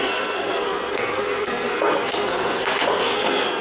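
A few faint, scattered clicks and ticks of a small flat screwdriver being worked in between the strands of a bowstring, over a steady low hiss with a thin high whine.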